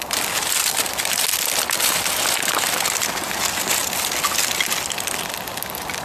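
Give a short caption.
A handful of thin dry twig kindling rustling and crackling as it is handled and laid over a small fire that has just caught.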